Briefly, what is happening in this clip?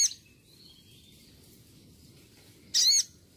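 Olive-backed sunbird calling.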